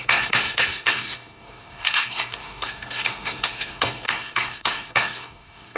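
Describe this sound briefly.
Hammer tapping on a wooden block pressed onto heavy cable wound around a microwave-oven transformer core, squashing the round cable flatter and squarer.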